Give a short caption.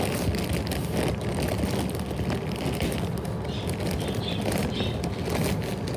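Clear plastic bag crinkling and rustling as it is handled.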